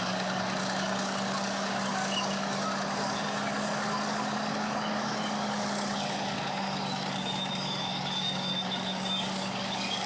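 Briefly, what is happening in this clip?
Diesel engine of a vintage Caterpillar D9 crawler tractor labouring under load as it tows a wheeled scraper: a loud, steady engine drone whose pitch sags a little and recovers.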